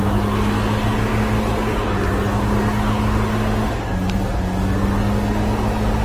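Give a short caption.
An engine running steadily, a low drone with small shifts in pitch that slowly grows fainter.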